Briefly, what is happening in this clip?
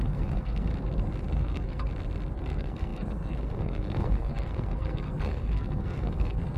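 Car driving along a gravel road, heard from inside the cabin: a steady low rumble of tyres and engine with a light crackle of small clicks from the gravel under the tyres.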